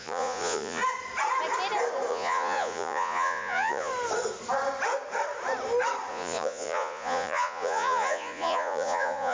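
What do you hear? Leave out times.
Many kennelled dogs barking, yipping and whining together without letup.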